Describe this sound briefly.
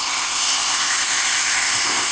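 Clockwork mechanism of a Tomy Pocket Arcade Space Dock wind-up game whirring steadily as it runs, with a few sharp plastic clicks from the game.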